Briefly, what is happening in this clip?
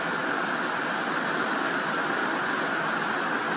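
Steady rain falling on a garden's leaves and grass, an even hiss.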